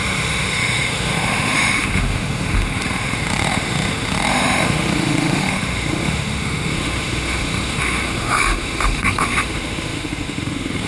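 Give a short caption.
Dirt bike engines running steadily at idle.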